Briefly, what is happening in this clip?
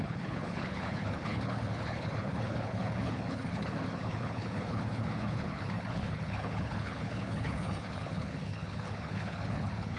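Vermeer HG4000 horizontal grinder running under load, its diesel engine and hammermill grinding waste wood: a steady, dense mechanical noise that holds at an even level.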